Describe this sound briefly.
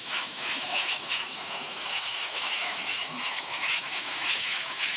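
Compressed-air blow gun with a long, flat-tipped radiator nozzle hissing loudly and steadily as it blows water off a freshly washed small engine.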